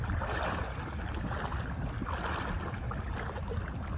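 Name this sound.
wading footsteps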